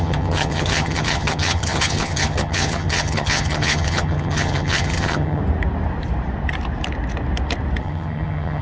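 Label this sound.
handling noise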